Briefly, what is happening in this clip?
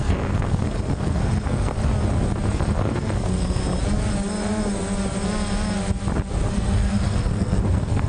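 DJI Phantom quadcopter's electric motors and propellers running in flight, heard from on board: a loud, steady buzzing hum with a pitch that shifts slightly up and down as the motors change speed, mixed with rushing air noise.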